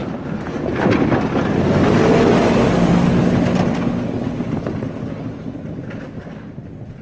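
An off-road SUV driving along a dirt trail: engine and tyre noise swells to a peak about two seconds in, then fades out.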